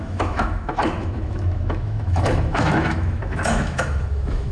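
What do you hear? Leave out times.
Irregular knocks, clicks and rustling of someone moving about and handling things close to a body-worn camera.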